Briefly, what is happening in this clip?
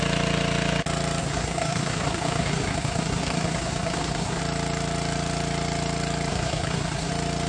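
Small petrol-engine water pump running steadily at a constant speed, with the rush of its discharge water jet. The engine's steady tone shifts abruptly a few times but keeps going throughout.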